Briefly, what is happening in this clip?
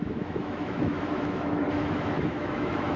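Wind buffeting the microphone at sea, over a steady low ship's engine hum.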